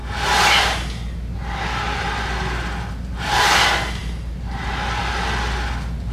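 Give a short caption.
A man breathing forcefully through a set on a plate-loaded leg press.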